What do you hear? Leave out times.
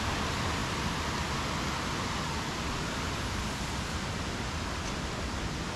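Steady rushing of a waterfall cascading over stepped rock ledges in a gorge.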